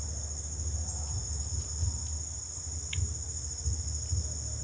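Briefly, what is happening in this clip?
A steady, high-pitched chorus of insects droning without a break in summer woodland, with a low rumble underneath.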